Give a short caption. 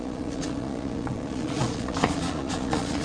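A sketchbook page turned by hand.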